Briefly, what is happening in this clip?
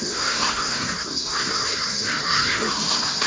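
Small handheld butane torch hissing faintly and steadily as its flame is played over wet epoxy resin.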